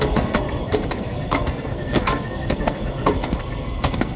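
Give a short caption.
Zebra doves moving about in a wire cage: irregular sharp clicks and taps of feet and beaks on the wire.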